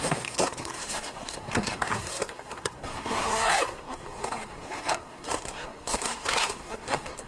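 Footsteps crunching on gravel and camping gear being handled, with irregular knocks, clicks and rustles.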